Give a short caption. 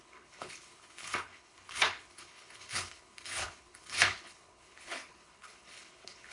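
Kitchen knife chopping bok choy on a plastic cutting board.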